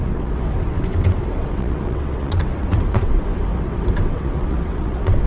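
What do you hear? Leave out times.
Computer keyboard typing: about fourteen separate keystrokes at an uneven pace, with a few quick clusters, over a faint steady low hum.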